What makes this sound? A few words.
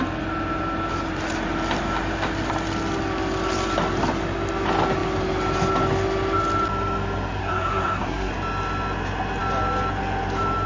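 backup alarm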